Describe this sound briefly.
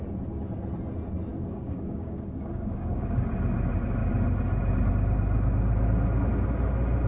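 Coach engine and road noise heard from inside the passenger cabin.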